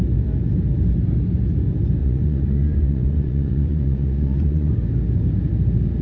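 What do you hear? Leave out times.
Steady low rumble of jet airliner cabin noise, engines and airflow heard from inside the cabin at a window seat, on approach to landing.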